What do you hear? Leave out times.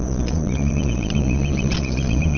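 Mangrove estuary ambience.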